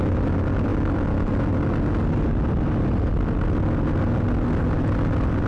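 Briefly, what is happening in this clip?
Motorcycle engines running at cruising speed in traffic, a steady loud drone whose pitch rises and falls as the throttle changes.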